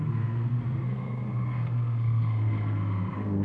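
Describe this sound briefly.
Cars drifting through a bend: engines revving hard with their pitch rising, and tires squealing.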